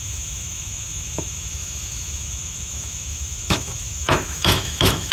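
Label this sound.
knife chopping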